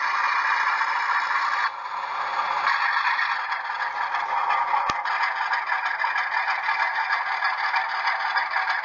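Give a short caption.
Model train freight cars rolling past on the track: a steady rattle and scrape of small wheels on the rails.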